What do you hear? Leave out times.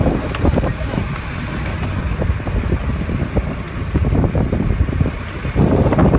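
Wind buffeting the microphone and water rushing along the hull of a fishing boat at sea, over the boat's engine.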